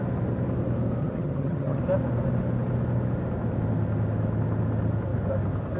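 A car driving, heard from inside the cabin: a steady low drone of engine and road noise.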